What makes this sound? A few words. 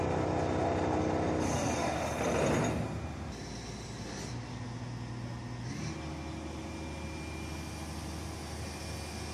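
excavator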